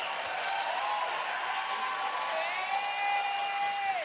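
Studio audience applauding and cheering. In the second half one voice holds a long whoop over it.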